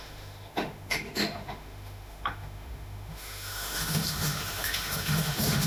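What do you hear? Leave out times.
Kitchen tap running into a stainless steel sink while dishes are rinsed, with scattered clinks of the dishes.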